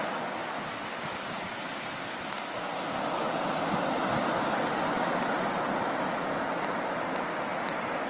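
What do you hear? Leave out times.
Small surf breaking and washing up a sandy beach: a steady rush that swells and eases, with wind buffeting the microphone and a few light clicks.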